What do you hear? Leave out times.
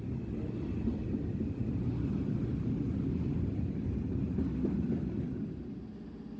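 Freight train wagons rolling past close by.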